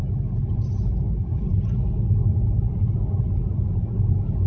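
Steady low rumble of a 2020 Toyota Supra's 3.0-litre turbocharged inline-six and its road noise, heard inside the cabin while cruising at an even pace.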